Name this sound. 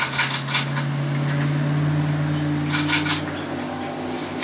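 scratching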